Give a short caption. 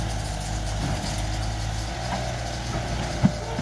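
Mini excavator engine running steadily while the machine digs soil.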